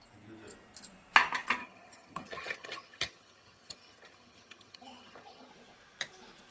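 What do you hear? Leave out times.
Stainless-steel cups and the idli-stand plate clinking and tapping, with a spoon knocking against steel, as batter is spooned into the cups. The clinks come one by one throughout.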